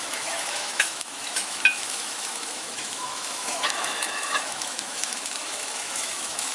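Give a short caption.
Sliced cabbage and carrot sizzling in oil on a flat steel teppanyaki griddle, with a steady hiss. A metal spatula scrapes and clicks against the plate at irregular moments as the vegetables are stir-fried.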